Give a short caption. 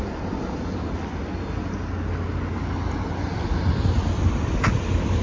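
Outdoor street traffic ambience.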